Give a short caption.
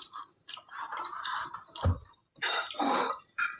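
A fork clinking and scraping on a ceramic plate while a person eats fried instant noodles, with chewing sounds between. Irregular short clinks with quiet gaps between.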